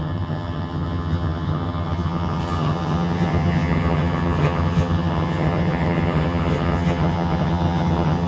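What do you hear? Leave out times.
Low-floor trams running on rails.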